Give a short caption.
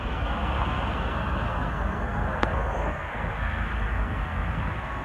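Steady low rumble and hiss of idling semi-truck diesel engines.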